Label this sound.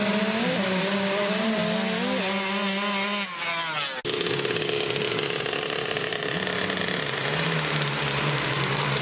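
dirt bike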